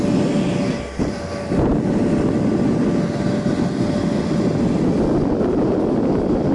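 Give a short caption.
Chinon C-300 dual 8mm film projector running, its motor-driven cooling fan giving a loud steady rush of air with a steady hum tone, heard close to the vent.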